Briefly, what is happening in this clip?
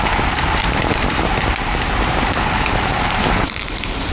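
Breaded Camembert frying in oil in a thin metal pan over a campfire: a steady sizzle.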